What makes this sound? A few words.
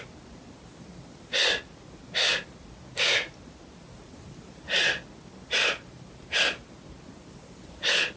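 breathing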